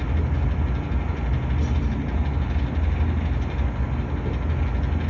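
Steady low hum with faint even background noise; nothing from the feeding stands out.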